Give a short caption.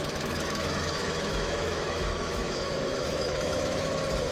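Handheld gas-powered leaf blower running steadily at high speed.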